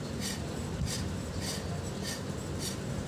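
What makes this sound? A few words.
metal scraping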